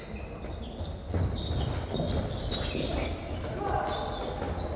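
Players' sports shoes squeaking on the indoor court floor as they run and turn, with players' shouts and the odd knock of the ball, all echoing in a large hall.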